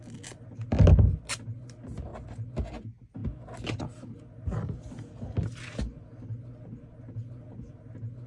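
Hands handling a paper page and masking tape on a cutting mat: scattered rustles, taps and light knocks, the loudest knock just under a second in, over a faint low steady hum.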